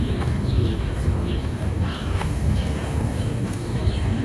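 Street ambience: birds chirping repeatedly in short falling notes over a steady low hum of city traffic.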